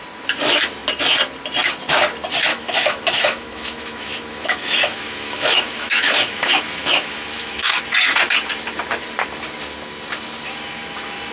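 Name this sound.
woodworking hand tool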